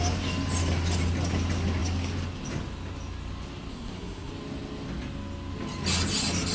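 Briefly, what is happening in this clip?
Huina RC model excavator's electric motors and gearboxes whirring with clicking, in two louder stretches as it drives on its tracks, over a steady low hum.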